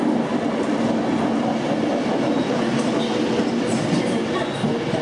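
Virgin Trains Class 390 Pendolino electric train running in alongside the platform: a steady rolling noise of its wheels on the rails.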